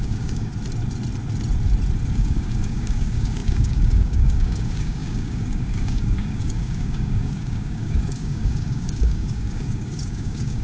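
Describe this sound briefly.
Steady low rumble of a vehicle on the move, heard from on board, with no distinct events.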